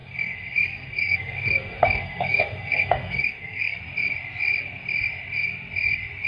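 Cricket chirping: one high chirp repeating steadily about two and a half times a second, with a few faint short tones behind it a couple of seconds in.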